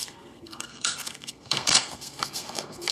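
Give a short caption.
Tape being pulled off and torn while cardboard triangles are handled: short rips and rasps mixed with clicks and light taps of cardboard on the table.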